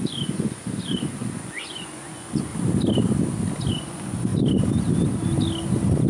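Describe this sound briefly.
Birds chirping with many short, downward-slurred calls and a few quick trills.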